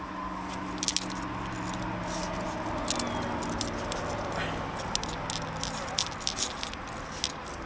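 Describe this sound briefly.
Metal climbing gear on a trad rack, carabiners and protection, clinking in quick, irregular clicks as the climber moves on the rock.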